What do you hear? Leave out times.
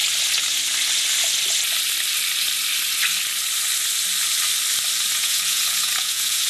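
Prawns, squid, clams and mussels sizzling steadily in hot olive oil in a frying pan, stirred with tongs.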